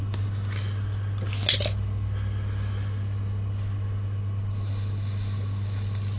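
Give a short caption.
Spring-loaded desoldering pump (solder sucker) snapping as it fires on melted solder joints, alternating with lighter clicks as its plunger is pushed back down and latched.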